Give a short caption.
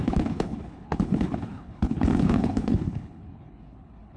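Fireworks display: a fanned barrage of comets fired from the ground, going off in rapid bangs and crackles.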